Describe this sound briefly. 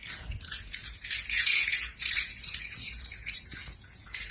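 Pomeranian puppies crunching and chewing a hard treat: quick runs of sharp crunches, in two spells.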